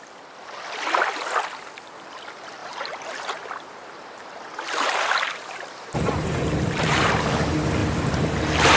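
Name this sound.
water lapping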